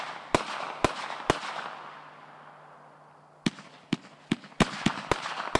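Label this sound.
fireworks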